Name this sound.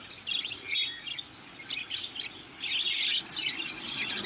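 budgerigar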